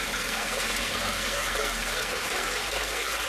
Water resonating in the pond's outlet pipe, Údolní, Praha, Czechia - Water resonance in the pond's outlet pipe
The stream runs out of this pond into an underground pipe that takes it beneath the town to the river Vltava. The water flow resonates in the pipe giving this pitched metallic quality. Individual car can be heard passing by on the road nearby.